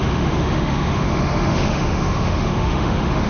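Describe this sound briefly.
Motorbike engine running steadily while riding through city streets, with wind noise on the microphone and traffic around.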